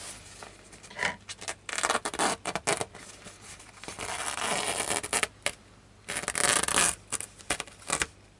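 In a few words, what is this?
fabric cutting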